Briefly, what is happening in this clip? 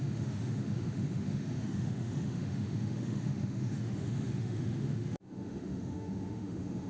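Steady low roar of jet airliner cabin noise, heard inside the cabin during the descent to land.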